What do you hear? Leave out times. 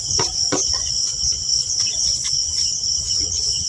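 Insects chirring in a steady, high, finely pulsing drone, with scattered light clicks and knocks.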